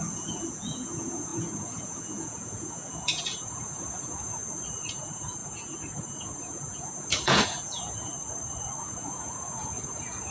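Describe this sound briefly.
Arrows striking a foam target boss on a wooden stand.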